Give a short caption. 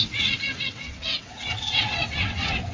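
Small caged birds chirping in many short calls and fluttering their wings.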